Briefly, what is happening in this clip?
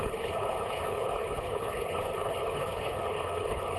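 Steady wind and road rush picked up by a bike-mounted camera on a road bicycle at riding speed: an even, unchanging noise.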